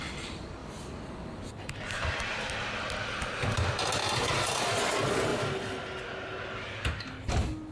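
Metal baking tray slid onto an oven's wire rack, clattering and rattling for a second or two, then the oven door shut with two sharp knocks near the end, the second the loudest. Soft piano notes begin right after.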